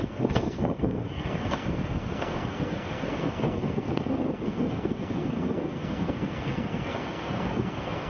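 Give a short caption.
Tatra T3 tram running along its track, heard from on board: a steady rumble of wheels and running gear with irregular clicks and clacks as the wheels cross rail joints.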